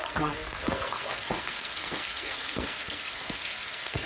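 Steady hiss of water running down a small rocky waterfall and creek, with a few sharp knocks of footsteps on stones.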